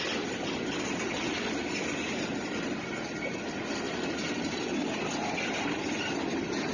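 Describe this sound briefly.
Reading and Northern freight train's open-top hopper cars rolling past close by: a steady rumble and clatter of steel wheels on the rails, with a couple of sharp clanks.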